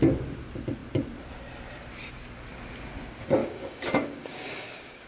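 A few light metal knocks and clicks as a rusty perforated metal grate is set down on the lid of a burning mason-jar oil lamp and a stainless steel camp cup is handled. The sharpest knock comes just after the start, with two more about three to three and a half seconds in.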